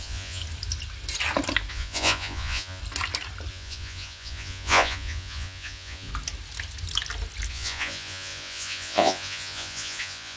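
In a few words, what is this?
drips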